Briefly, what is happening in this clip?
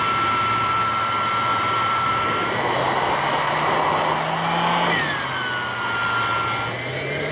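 DIY blower fan.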